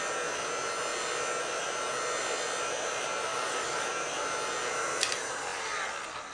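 Skil electric heat gun blowing steadily, then switched off with a click about four and a half seconds in, its fan winding down.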